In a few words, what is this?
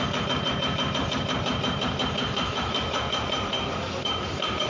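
excavator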